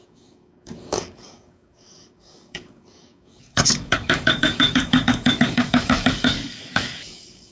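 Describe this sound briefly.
Scattered clicks and knocks as hot sauce is poured onto a metal tablespoon.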